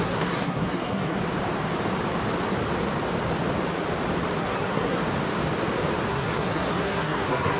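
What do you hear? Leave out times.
Fast mountain river rushing over rocks and boulders in white-water rapids, a steady, unbroken rush of water.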